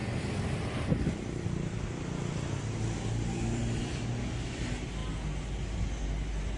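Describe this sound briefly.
Road traffic with motorbikes passing: a steady low engine rumble.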